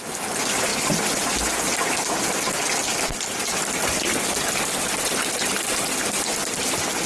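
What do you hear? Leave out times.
Heavy rain, in three spliced stretches.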